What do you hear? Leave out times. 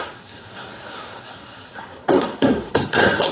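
Hand work on a car's front lamps: a screwdriver and the plastic lamp housings and trim being handled, unscrewed and pried out. It comes as irregular clusters of clicks, scrapes and knocks with short pauses between.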